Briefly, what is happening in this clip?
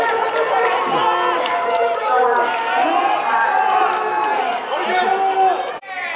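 Many voices shouting and calling out at once, overlapping, as at a baseball game.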